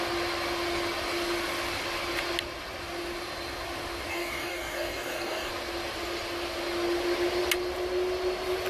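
Jet engines of a Delta wide-body twinjet airliner running at low power as it rolls along: a steady hum carrying one whining tone, whose pitch begins to rise slightly near the end. Two sharp clicks, one about two seconds in and one near the end.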